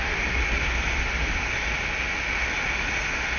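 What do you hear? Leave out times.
Wind buffeting a body-worn camera's microphone during a rope descent: a steady low rumble with a constant hiss and no distinct events.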